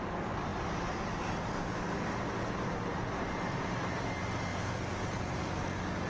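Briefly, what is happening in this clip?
Motorcycle engine running steadily at cruising speed, heard from the rider's seat, mixed with wind and road noise and surrounding traffic.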